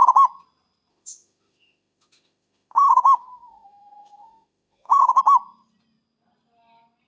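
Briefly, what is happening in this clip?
Zebra dove (perkutut) cooing.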